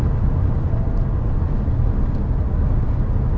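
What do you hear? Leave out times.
Steady low rumble of engine and tyre noise inside a vehicle's cab while it drives along a paved road at speed.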